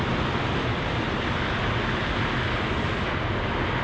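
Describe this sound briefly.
Volvo FH13 540's 13-litre straight-six diesel running steadily as the truck manoeuvres at low speed, with a steady rushing noise over the engine.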